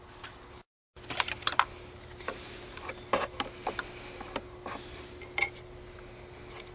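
Light clicks and taps of small hard model parts being handled and fitted together, scattered over about four seconds, with a few louder knocks. A steady faint hum runs underneath.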